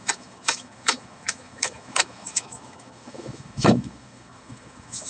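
Baseball trading cards being flicked through one at a time by hand, each card giving a faint click at a regular pace of roughly two or three a second, with a louder knock about three and a half seconds in as cards are set down on the table.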